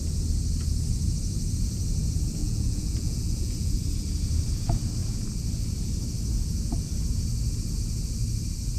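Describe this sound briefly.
Steady outdoor background: a constant low rumble and a constant high hiss, with a few faint clicks.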